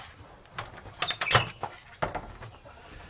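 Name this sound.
motorcycle kick-start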